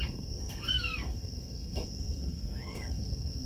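A cat meowing faintly three times, each a short meow that rises and falls in pitch, the last one lower and softer, over a steady faint high-pitched whine.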